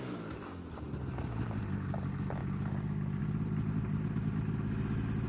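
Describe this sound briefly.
2001 Polaris Edge 600 snowmobile's two-stroke twin engine running steadily on its first start of the season after spring storage.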